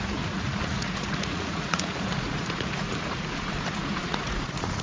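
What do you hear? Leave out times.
Steady rain pattering, full of small drop ticks.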